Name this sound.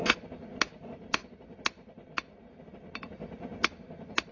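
hammer and anvil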